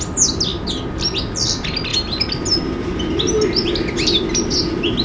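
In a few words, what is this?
goldfinch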